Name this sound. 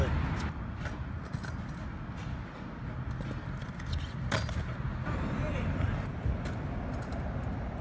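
scooter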